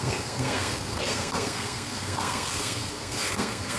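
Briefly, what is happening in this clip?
A spatula stirring and scraping thick chilli paste around a non-stick wok, a rough scrape with each irregular stroke, over a soft sizzle of the cooking paste.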